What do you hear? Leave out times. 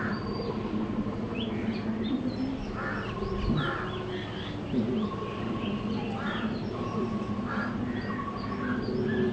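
Many birds chirping and calling without pause.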